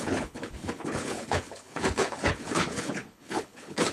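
Plastic snack bags crinkling and rustling as they are kicked and rummaged through, with irregular thumps.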